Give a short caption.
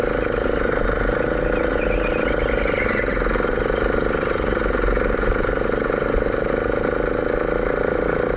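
Go-kart engine running steadily under load as the kart laps the track, a constant buzzing drone that changes pitch only slightly.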